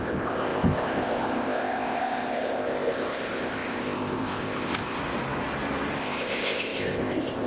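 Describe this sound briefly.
Street traffic: engines running and cars passing on a city road, a steady mix of engine hum and tyre noise.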